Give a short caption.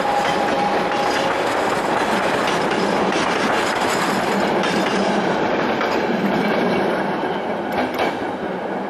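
ČD class 754 diesel-electric locomotive approaching and passing with its engine running, a steady engine tone growing louder.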